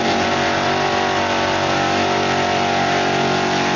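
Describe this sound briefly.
Ford pickup's engine held at high revs under heavy load while it pulls a weight-transfer sled.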